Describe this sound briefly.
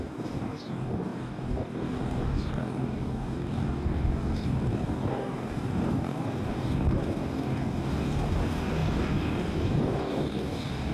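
An engine running steadily.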